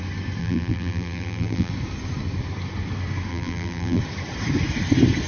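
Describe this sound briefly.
Kubota DC-70 Plus combine harvester running steadily while cutting rice, its engine giving a low, even hum, with wind gusting on the microphone at times.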